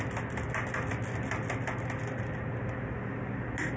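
A run of light clicks and taps, then one sharper tap near the end, from painting tools being handled on the work table, over a steady low hum.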